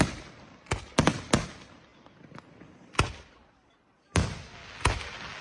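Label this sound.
fireworks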